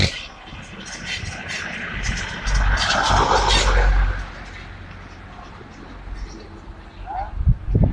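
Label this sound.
car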